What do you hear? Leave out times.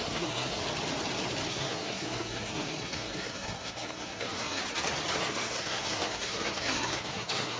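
Hail falling hard.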